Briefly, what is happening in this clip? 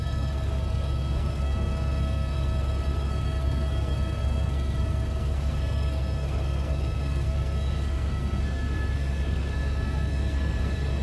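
Helicopter in flight heard from inside the cabin: a loud, steady low drone of rotor and engine, with a steady high whine laid over it.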